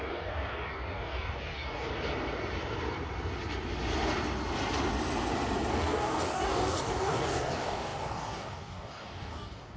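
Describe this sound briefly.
Boeing 737 twin-jet on final approach passing low overhead.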